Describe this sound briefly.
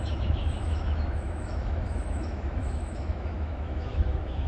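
Low rumble of a passing freight train fading slowly as it moves away.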